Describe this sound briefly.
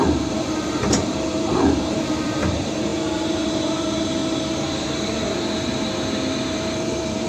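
Mazak Quick Turn Nexus 350M CNC lathe running.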